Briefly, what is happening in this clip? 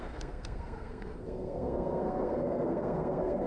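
Wind rushing over an action camera's microphone with the rattle and rumble of a mountain bike riding down a rough, stony trail.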